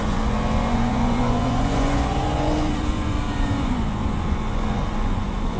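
Single-cylinder engine of a third-generation KTM 390 Duke motorcycle, heard from the rider's seat, pulling with slowly rising revs, then easing off about three seconds in and holding steady at lower revs. Wind rumble on the microphone runs underneath.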